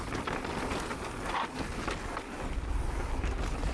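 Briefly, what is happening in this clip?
Mountain bike riding down a rough trail: a steady rolling noise from the tyres on dirt and rock, broken by frequent clacks and rattles from the bike over bumps.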